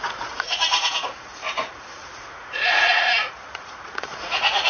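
Goat bleating three times: a shorter broken call about a second in, a long loud bleat about three seconds in, and another near the end.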